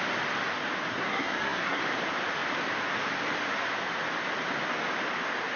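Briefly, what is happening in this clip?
Water rushing and churning along the hull of a moving boat: a steady, loud hiss of foam and spray.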